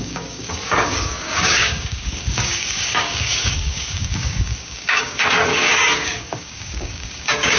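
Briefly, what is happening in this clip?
Potato rounds sizzling on the steel top of a Blackstone flat-top griddle, with a steady hiss.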